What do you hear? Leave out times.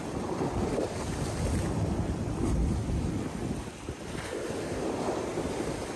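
Sea surf washing onto the beach, with wind rumbling on the microphone in uneven gusts.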